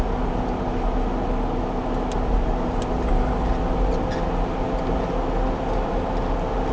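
Jeep engine running steadily at low revs, its pitch unchanging, with a few faint ticks about halfway through.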